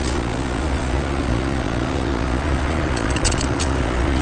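Steady low room hum. A few light clicks about three and a half seconds in, then one sharper knock just before the end, as the phone filming is picked up and moved.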